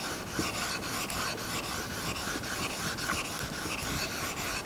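Coarse 220-grit Norton water stone, wet with water, rubbed by hand across the slotted metal top plate of a magnetic sine chuck: a faint steady scraping rasp with a few light clicks, the plate being flattened.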